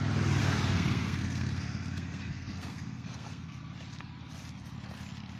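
An engine's steady drone that swells to its loudest about half a second in and then slowly fades.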